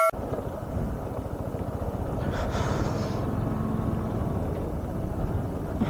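A Yamaha R15 V2's single-cylinder engine running at low revs as the motorcycle rolls over a rough dirt-and-gravel track, a steady low rumble mixed with road noise. A ringing chime cuts off about a third of a second in.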